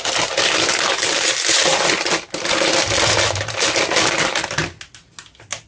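Crinkly plastic wrapper of a Brita Maxtra filter cartridge being opened and pulled off by hand. The crackling lasts about five seconds with a short break near the middle, then a few faint crackles near the end.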